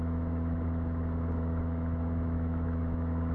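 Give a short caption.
Fiat Abarth 595's 1.4-litre turbocharged four-cylinder engine and exhaust, droning steadily at motorway cruise, with wind noise on the microphone.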